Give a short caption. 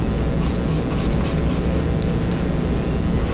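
Pencil scratching across drawing paper in short sketching strokes, coming in bursts, over a steady low hum.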